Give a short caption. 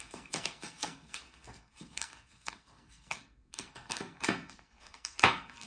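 Eurasian jay pecking with its beak at a chocolate-bar wrapper and the tabletop and stepping about on the table, making a string of irregular clicks and taps.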